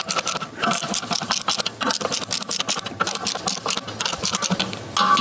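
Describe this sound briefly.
Ratchet wrench clicking rapidly as the bolts of a clutch pressure plate are tightened down onto the flywheel.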